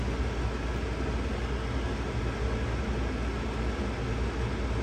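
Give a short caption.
Steady background hiss with a low hum underneath, unchanging room tone with no distinct events.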